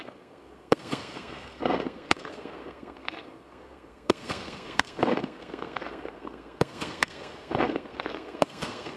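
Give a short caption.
A 24-shot, 500-gram consumer firework cake firing in rapid succession.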